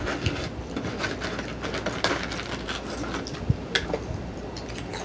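A person chewing and smacking food, with many irregular small clicks and crackles scattered throughout.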